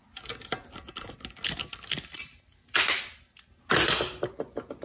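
Irregular clicks and clatter of metal hand tools and small engine parts being handled on a wooden workbench, with two louder knocks about three and four seconds in.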